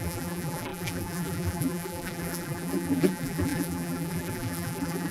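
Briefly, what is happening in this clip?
Steady rain falling during a thunderstorm, with scattered sharper taps of individual drops.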